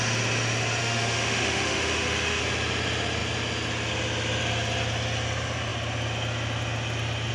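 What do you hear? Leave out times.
A few sharp knocks.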